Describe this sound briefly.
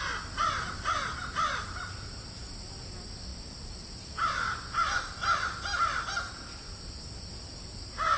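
Crows cawing in repeated bouts, each a quick run of short caws.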